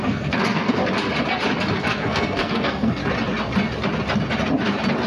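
SANY crawler excavator's diesel engine running steadily as the machine drives down off a lowboy trailer, with a fast rattle of its steel tracks over the deck and ramp.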